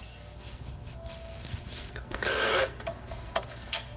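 Hand tools working on the van's rear suspension hardware: a few sharp metallic clinks, with a short, louder rattling scrape a little past halfway.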